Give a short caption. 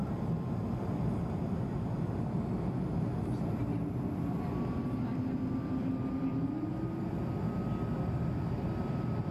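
Cabin noise inside a Bombardier CS100 airliner with Pratt & Whitney PW1500G turbofans, descending toward landing: a steady, loud rush of airflow and engine noise.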